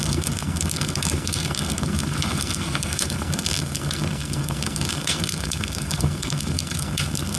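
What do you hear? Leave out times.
Log fire crackling in a fireplace: irregular sharp pops, a few of them louder, over a low steady hum.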